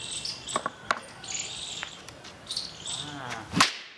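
A bamboo lathi swung down hard and struck once near the end, a single sharp crack, over steady high chirping in the background.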